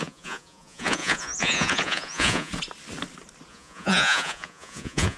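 Rustling and light knocks of a person pulling on sneakers while sitting in a tent doorway, with a louder rustle about four seconds in. A bird chirps briefly about one and a half seconds in.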